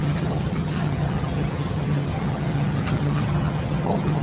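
Steady background hiss with a low hum underneath, and a brief faint call about four seconds in.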